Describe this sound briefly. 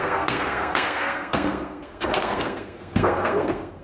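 Thin sheet-metal interior wall panel of a school bus being bent and pulled off the wall, flexing with metallic rushes and clanking with many uneven knocks and rattles.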